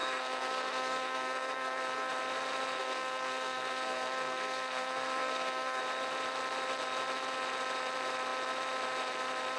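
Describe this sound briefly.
RC plane's motor and propeller heard from the onboard camera in flight, a steady whine of several tones over rushing air noise.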